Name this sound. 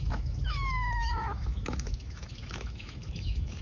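cat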